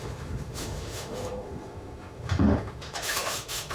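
Mostly near silence, with a brief low sound about two and a half seconds in. Near the end comes a run of faint short swishes from hand brushwork on a chalk-painted wooden buffet.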